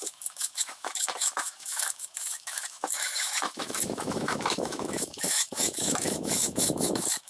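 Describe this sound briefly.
Concrete edger and magnesium float scraping across fresh, still-soft concrete, finishing the edge of a narrow footing.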